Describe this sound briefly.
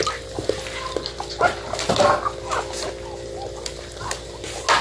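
Newborn puppies squeaking and whimpering in many short, high calls, scattered throughout, over a steady low hum.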